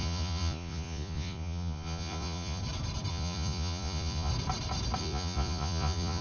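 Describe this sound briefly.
Fine 0000 steel wool scrubbing carbon soot off a chrome exhaust tip trim on an Acura ZDX, a steady back-and-forth rubbing against the metal.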